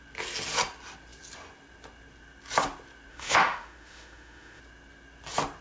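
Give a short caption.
Kitchen knife slicing leek and perilla leaves on a wooden cutting board.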